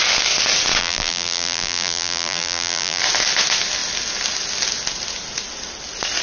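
Bread frying in ghee in a hot pan, sizzling steadily, with a few sharp crackles and pops as milk is poured onto it a little at a time.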